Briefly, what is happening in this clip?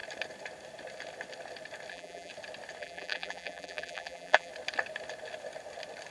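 Underwater sound picked up by an action camera in its waterproof case: a steady muffled hum with two held tones, scattered with many sharp clicks and crackles.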